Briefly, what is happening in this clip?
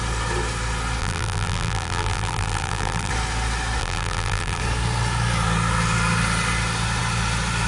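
Caterpillar crawler excavator's diesel engine running steadily under hydraulic load, its pitch shifting as the machine digs, swings and dumps.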